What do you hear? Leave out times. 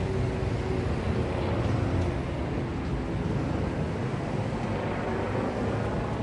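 Steady motor-vehicle noise: an engine running with a low hum amid road traffic.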